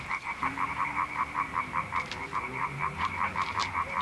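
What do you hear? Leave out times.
Frogs croaking in a steady, rapid, evenly pulsing chorus.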